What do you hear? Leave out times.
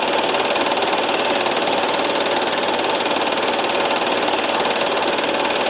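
A machine running steadily, with a constant hum and a fast, even mechanical clatter that does not change.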